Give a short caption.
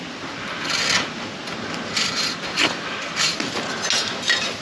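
Hand-tool handling sounds: a steel framing square is set against a wooden story pole and a pencil marks lines along it. Irregular clinks, taps and short scrapes come at uneven intervals.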